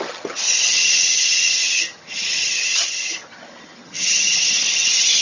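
A person shushing a dog with three long "shh" hisses, and a single sharp snip of dog nail clippers cutting a nail about two and a half seconds in.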